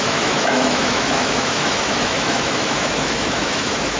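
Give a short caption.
Steady recorded rain noise, the masking track laid over a subliminal's hidden affirmations.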